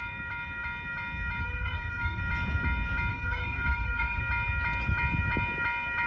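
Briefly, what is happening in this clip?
Railroad grade-crossing bell ringing steadily in rapid, even strokes over the low rumble of a slow-moving train.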